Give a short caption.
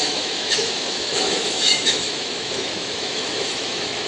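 Two JR Freight electric locomotives, EF510-21 coupled to the EF67-105 shunting engine, rolling slowly over the yard tracks.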